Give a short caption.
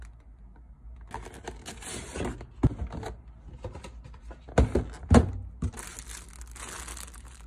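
Plastic food packaging crinkling and rustling in irregular bursts as vacuum-sealed packs of vegetables are handled.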